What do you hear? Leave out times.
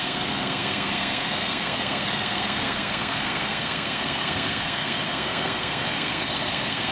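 Rotax 912 four-cylinder aircraft engines idling steadily, their propellers turning.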